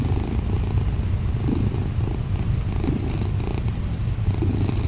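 Domestic cat purring close to the microphone, a soft, steady, low rumble.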